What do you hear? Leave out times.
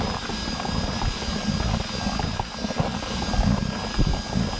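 Cordless drill running steadily with a whisk-type mixing paddle, churning dry groundbait in a plastic bucket before any water is added. The motor's steady whine sits over a gritty rustle of the dry mix.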